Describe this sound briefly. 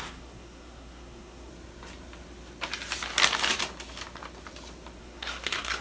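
Paper rustling as notebook pages are handled and turned, in three short bursts.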